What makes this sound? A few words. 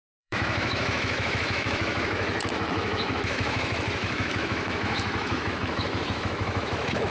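motorcycle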